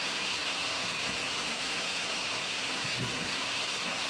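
Steady, even hiss of background noise in the cockpit of a Cessna Citation XLS jet climbing after takeoff.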